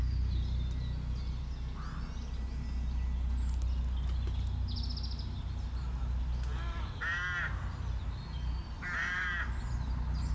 Soundscapes > Urban
A recording in a residential area.
ambience, birds, Field, recording, residential, traffic